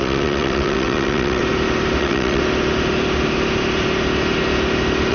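Steady machine hum of shop machinery running, with a constant mid-pitched tone over a low rumble.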